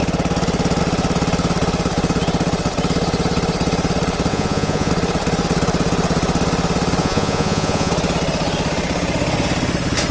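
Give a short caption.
Trail motorcycle engine running steadily while the bike is ridden along, heard from a helmet-mounted camera.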